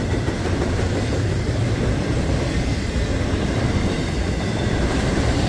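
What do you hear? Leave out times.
A train rolling past, a steady loud rumble with the wheels clacking over the rails.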